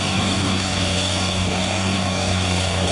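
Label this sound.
motor grader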